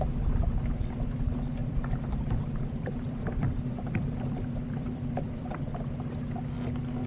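Boat motor running steadily at trolling speed, a low even hum, with scattered light ticks and small water slaps against the hull and one sharper knock near the end.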